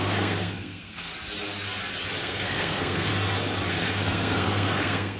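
Corded angle grinder with a thin cut-off disc cutting rusty corrugated sheet steel: a steady motor hum under a harsh hiss. The sound drops briefly about a second in and again near the end.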